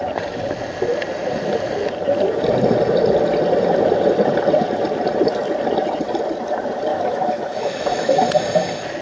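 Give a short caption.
Scuba breathing through a regulator, heard through an underwater camera housing.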